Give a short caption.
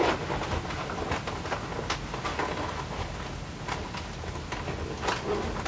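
Soft rustling and light knocks from the padded fabric of a zebra mascot costume as the wearer shifts and adjusts it.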